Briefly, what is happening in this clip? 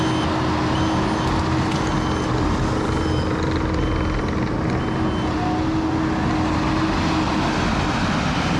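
Kubota SVL95 compact track loader's diesel engine running steadily under load, with a steady hum throughout.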